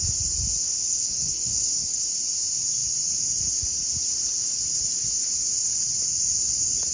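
Steady, high-pitched, unbroken drone of a chorus of insects in the trees.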